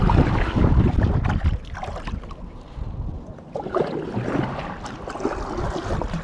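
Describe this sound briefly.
Kayak paddle strokes.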